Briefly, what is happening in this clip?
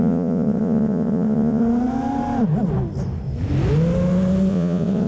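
FPV quadcopter's brushless motors and propellers, picked up by the onboard camera: a steady whine whose pitch rises and falls as the throttle changes.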